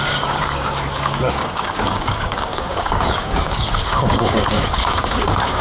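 Herd of water buffalo and cattle walking past over gravel and grass, hooves clopping in an irregular scatter, with faint voices around four to five seconds in.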